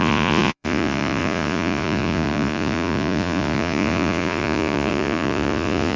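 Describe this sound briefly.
Steady rushing roar of a commercial kitchen's gas range with high flames under the pans.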